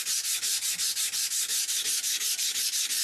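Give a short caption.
Sandpaper rubbed back and forth by hand along a wooden knife handle, a steady scratchy hiss of quick, even strokes.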